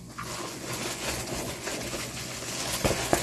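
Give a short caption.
Rolled diamond painting canvas being unrolled and handled, its plastic-covered sheet rustling and crinkling with irregular small crackles and a few sharper snaps.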